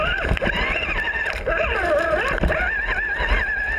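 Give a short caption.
Electric motor and gear drivetrain of an RC rock crawler whining as it crawls, the pitch wavering up and down with the throttle over a low rumble. It cuts out briefly several times as the throttle is let off.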